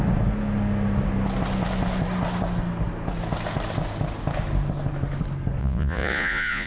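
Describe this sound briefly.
Car engine and exhaust heard from inside the cabin while driving, loud.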